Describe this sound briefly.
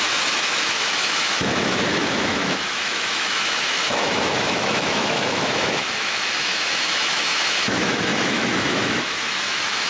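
Jet engines of jet-powered locomotive show vehicles running loud and steady.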